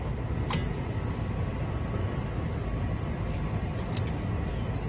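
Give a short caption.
A few sharp metal clinks as a front brake caliper with new pads is handled and fitted over the rotor.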